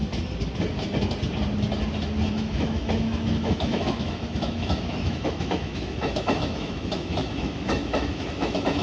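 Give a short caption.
JR West 221 series electric train running along the tracks, its wheels clacking fast and rhythmically over rail joints and points. Two steady motor tones sound.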